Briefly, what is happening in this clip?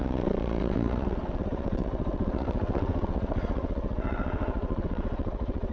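KTM 690's big-bore single-cylinder engine revving up and down over and over at low speed on a rough off-road climb, the throttle opening and closing in short blips.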